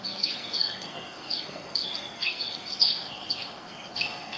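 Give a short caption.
Small songbirds chirping rapidly and continuously, many short high tweets overlapping.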